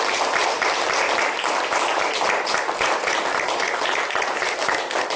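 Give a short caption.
A small audience applauding.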